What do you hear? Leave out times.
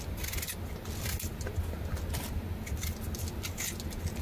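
Peeled potatoes being cut into chunks over a small stainless-steel pot: quiet scattered clicks and knocks of knife and potato pieces against the metal.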